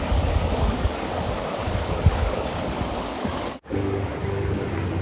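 Shallow creek water rushing steadily over rocks, with a brief dropout about three and a half seconds in before the rush resumes.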